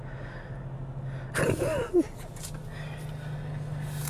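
Steady low hum inside an idling car, with a short breathy vocal sound from a person about one and a half seconds in.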